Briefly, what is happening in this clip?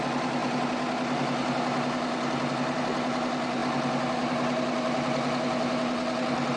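Richrui single-head, multi-needle computerized cap embroidery machine running, stitching a logo onto a cap: a loud, steady mechanical whir of the needle drive with a constant hum beneath it.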